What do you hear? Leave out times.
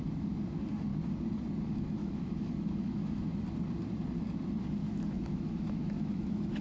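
Steady low drone inside the cabin of a Boeing 777-300ER as it taxis on the ground, its GE90 engines at taxi power.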